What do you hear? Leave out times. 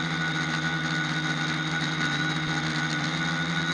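Quadcopter's brushless motors and propellers buzzing steadily in flight, picked up close by the camera mounted on the craft.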